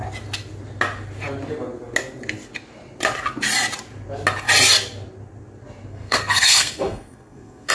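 Metal spoon scraping and clinking against a stainless-steel grinder jar and a mesh strainer as thick paste is scraped out: an irregular run of sharp clinks and short scrapes, a few of them longer.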